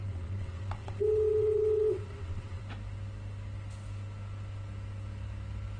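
Ringing tone of an outgoing video call on a laptop: one steady tone, held for about a second, sounds about a second in, as part of a repeating calling signal. A steady low hum runs underneath, with a couple of faint clicks.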